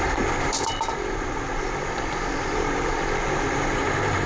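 A putter taps a golf ball in from right beside the hole, making a couple of sharp clicks just under a second in. A steady low drone runs underneath.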